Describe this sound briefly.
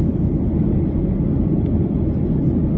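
Steady cabin noise of a Boeing 737-800 in flight, heard from a seat over the wing: a constant low rumble from its CFM56-7B turbofans and the rushing airflow, with no change in pitch.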